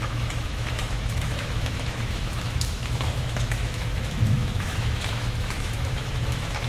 berlin, friedelstraße: backyard window - the city, the country & me: backyard window
stoned tourist party people, neighbour complains about noise, raindrops hitting leaves, strange unidentified "machine" noise
the city, the country & me: july 19, 2012
99 facets of rain